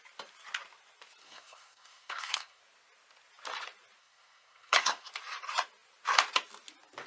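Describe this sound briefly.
Scissors cutting open the sealed end of a long cardboard box, with the box scraping and rustling as it is handled.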